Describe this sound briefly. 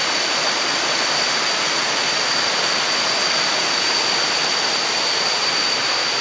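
Steady rushing of waterfall cascades.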